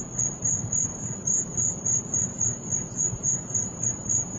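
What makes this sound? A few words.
cricket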